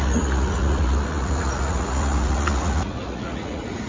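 Low, steady rumble of street traffic that drops away abruptly about two and a half seconds in, leaving quieter background noise.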